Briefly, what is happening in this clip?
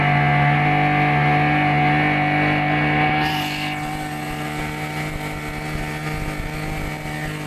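Maruyama GKB2006 brush cutter's 26cc two-stroke engine being test-run.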